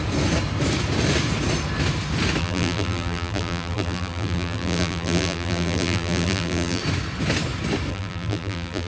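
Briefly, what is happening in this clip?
EMD GP38-2 diesel-electric locomotive, with a 16-cylinder two-stroke engine, approaching and passing.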